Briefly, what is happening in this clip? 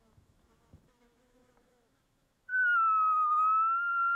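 A hunter's elk bugle call blown through a bugle tube, imitating a bull elk's bugle.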